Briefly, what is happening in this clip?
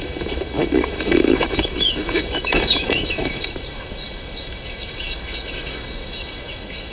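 Rustling and handling of a float tube's fabric side pocket as it is opened, with a few sharp clicks.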